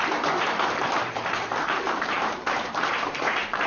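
Applause from a room of people clapping, dense and loud.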